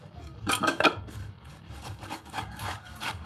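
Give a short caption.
A cloth rubbed and scraped over the rough, sooty cement top of a kitchen hearth in quick, uneven strokes, sweeping debris together, with a few louder knocks at intervals.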